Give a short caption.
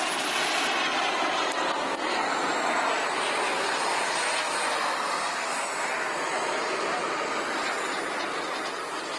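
Model jet turbine engine (Jets Munt Merlin M90) of a scale F-16 running.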